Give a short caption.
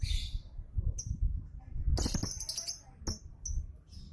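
Caged lovebird calling in bursts of shrill, high chirps.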